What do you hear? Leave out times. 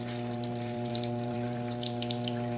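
Water pouring into the tub of a Panasonic 18 kg Titanium (NA-F180P7T) top-loading washing machine as it fills for its final rinse, the drum not turning. A steady hum runs under the splashing.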